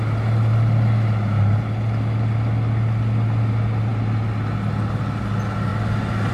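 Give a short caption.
Large diesel engine of a heavy earthmoving machine working steadily.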